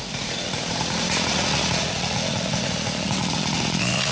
heiligenhaus, müllerbaum, motorsäge
baum zerteilung im frühjahr 07, mittags
project: :resonanzen - neanderland - soundmap nrw: social ambiences/ listen to the people - in & outdoor nearfield recordings, listen to the people
2 July 2008